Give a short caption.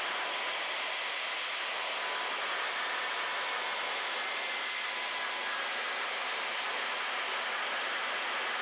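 Steady cockpit noise of a Cessna Caravan in flight: an even hiss from the single turboprop engine and the airflow, with faint steady whining tones over it.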